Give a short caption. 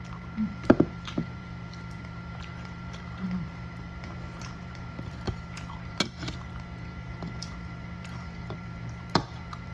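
Close-up eating sounds: chewing lechon roast pork, with scattered sharp crunches and smacks as the crispy skin is bitten, over a steady background hum.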